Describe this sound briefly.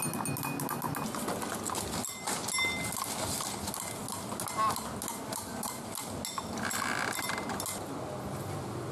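Metal spoon and chopsticks clinking and scraping against a ceramic bowl while mashing and stirring raw river worms into a wet paste: quick irregular clicks, some with a short ringing note.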